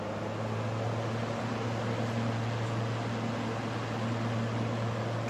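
Two axial fans of a DCX ICP40 dry cooler running at full speed: a steady rush of air with a low hum, growing slightly louder over the first second. Two sharp clicks near the end.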